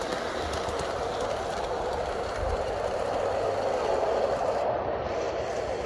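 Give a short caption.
Model train running on its track.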